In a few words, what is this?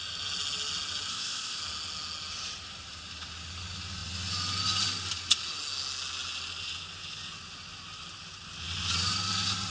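buggy engine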